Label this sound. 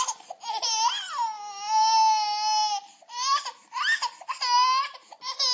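baby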